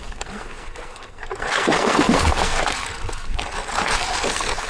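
Hooked fish thrashing at the water's surface near the bank, splashing irregularly; the splashing starts about two seconds in.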